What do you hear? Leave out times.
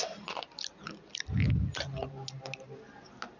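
Thick wet slate pencil being bitten and chewed right at a clip-on microphone.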